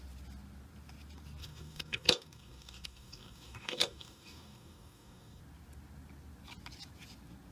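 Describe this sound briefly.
Cardboard 2x2 coin holders being handled and shuffled in the hands: scattered light rustling and crinkling, with a few sharp clicks as the holders knock together.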